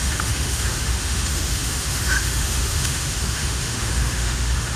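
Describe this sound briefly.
Lake fountains spraying and splashing as a steady rain-like hiss, with wind rumbling on the microphone and a few faint short chirps.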